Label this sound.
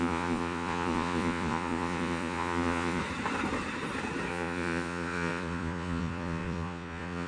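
train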